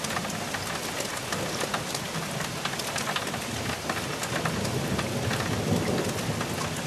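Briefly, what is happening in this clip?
Thunderstorm: steady rain falling throughout.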